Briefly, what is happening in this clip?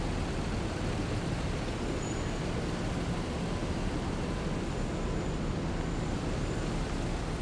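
Steady city street traffic noise with a low engine rumble.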